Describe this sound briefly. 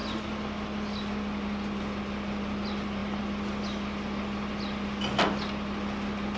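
A garbage truck's engine running with a steady low hum.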